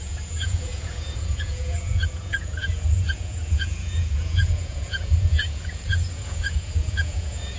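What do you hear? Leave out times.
Forest ambience.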